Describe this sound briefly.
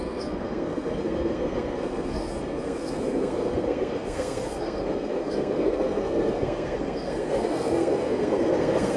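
GO Transit bilevel commuter train rolling past as it leaves the station.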